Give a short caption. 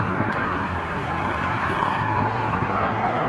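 Steady jet-engine noise of an airliner at the airport: an even, unbroken rush with no sudden events.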